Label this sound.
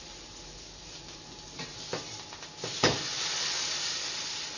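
frying food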